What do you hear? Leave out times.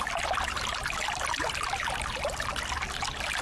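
Water running from a thin plastic hose, trickling and splashing steadily onto muddy plastic toy vehicles and wet concrete.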